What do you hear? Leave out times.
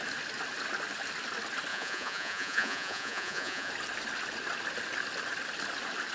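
Steady trickle of running water in a garden fish pond.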